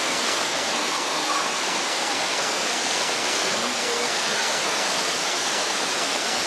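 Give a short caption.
Waterfall rushing, a loud steady wash of falling water.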